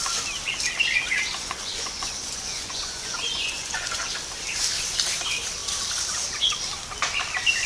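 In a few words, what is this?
chicken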